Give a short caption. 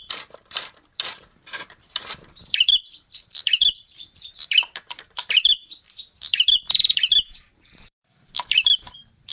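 Caged prenjak merah birds calling: quick runs of sharp, high chirps, repeated over and over with short pauses between runs. This is the agitated calling of the birds squaring up to fight.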